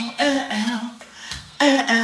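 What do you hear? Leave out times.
A woman's voice humming a tune in short phrases, with brief pauses between them.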